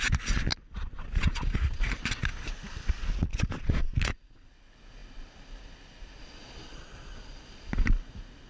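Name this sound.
microphone noise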